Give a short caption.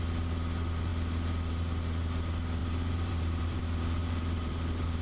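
Cessna 150D's four-cylinder Continental O-200 engine and propeller running steadily in flight, heard inside the cabin as an even, unchanging drone.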